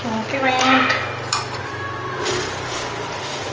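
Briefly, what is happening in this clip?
Clinks and scrapes against a stainless-steel colander as snack ingredients are mixed in it.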